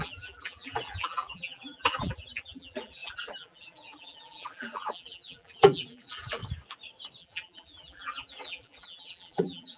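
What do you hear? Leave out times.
Chickens clucking, with close eating noises: frequent sharp clicks and smacks of chewing and handling food. A steady high chirping runs underneath.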